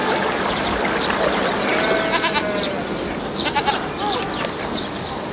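Rural farmyard ambience: livestock bleating faintly, with a brief call about one and a half seconds in, over repeated short high chirps.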